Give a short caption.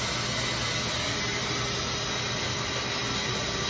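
Self-service key-duplicating kiosk running while it cuts a copy of a key: a steady mechanical whirr with an even hum underneath.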